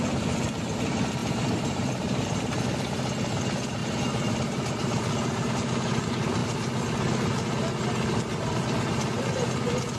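Small engine running steadily at an even idle as it turns over a cutaway radial aircraft engine, with a constant low mechanical hum.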